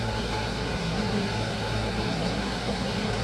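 Steady background hum and hiss, like a fan or air conditioner running in the recording room, with no other event standing out.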